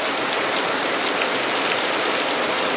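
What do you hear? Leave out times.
Steady rain falling on foliage and leaf litter, an even hiss without breaks.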